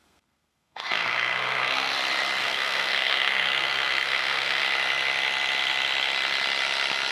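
Hilti Nuron 22 V cordless impact driver hammering steadily as it drives a long lag screw into a wooden log, starting about a second in.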